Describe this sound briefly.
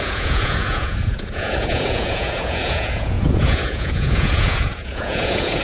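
Wind rushing over a helmet or chest camera's microphone as a skier descends a groomed run at speed, mixed with the hiss and scrape of ski edges on firm, icy snow.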